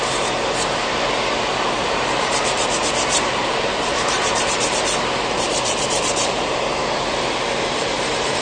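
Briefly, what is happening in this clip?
Nail file rasping back and forth across a fingernail in runs of quick strokes, over the steady whir of a nail dust collector's fan.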